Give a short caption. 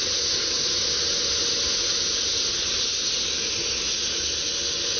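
Compressed-air paint spray gun hissing steadily while spraying paint onto a car bonnet, with a faint steady hum beneath from the spray booth's ventilation.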